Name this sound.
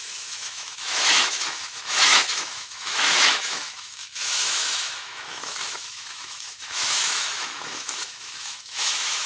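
sponge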